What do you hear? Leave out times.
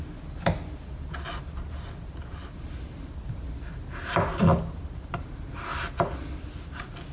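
Chef's knife slicing peeled raw potatoes into thin long strips.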